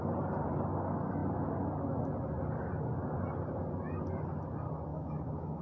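Gas station fuel dispenser pumping gasoline into a motor scooter's tank: a steady low hum that drops away near the end as the fill stops.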